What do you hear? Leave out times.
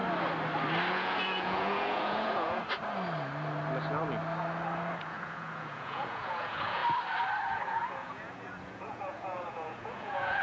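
1986 Mazda RX-7's rotary engine revving up and down as it is driven hard through an autocross course.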